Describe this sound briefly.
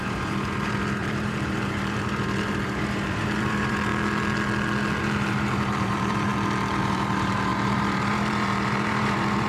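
High-performance offshore powerboat engines running steadily at high speed.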